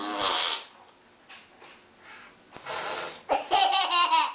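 Toddlers' voices: a wavering vocal sound at the start, then high-pitched squealing and laughter for about a second near the end.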